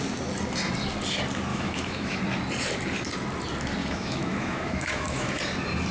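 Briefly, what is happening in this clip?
Sticky, wet clicks and squishes of fingers mixing rice with mustard okra curry on a steel plate, along with mouth-chewing sounds.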